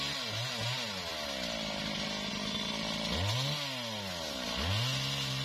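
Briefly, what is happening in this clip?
Stihl two-stroke chainsaw at high revs cutting into a felled mahogany log.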